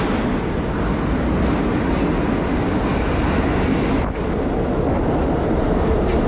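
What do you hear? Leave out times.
R46 subway train pulling into an underground station.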